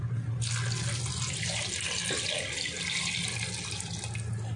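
Hot water poured in a steady stream from a steel vessel into a pot of chicken pieces, starting about half a second in and stopping near the end, over a low steady hum.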